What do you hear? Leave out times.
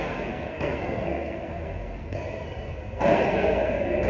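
Badminton rackets striking a shuttlecock, heard as about four sharp knocks with echoing tails.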